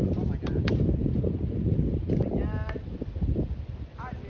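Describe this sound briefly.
Wind buffeting the microphone with a steady low rumble, and faint voices calling across the yard.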